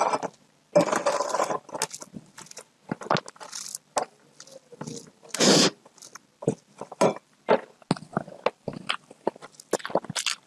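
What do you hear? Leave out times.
Close-up chewing and mouth sounds of a person eating rice mixed with saag by hand: many small wet clicks and soft crunches.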